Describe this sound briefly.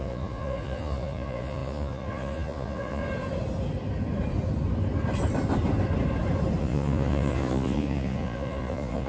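A long CSX intermodal freight train passing at speed: the steady rumble and clatter of its cars' wheels on the rails.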